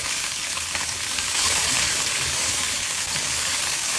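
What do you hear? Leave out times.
Greens and bean sprouts sizzling in hot oil in a nonstick frying pan, starting suddenly as the greens are tipped in, and stirred with a spatula throughout.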